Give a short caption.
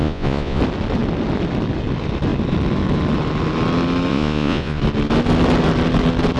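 Motorcycle engine under way.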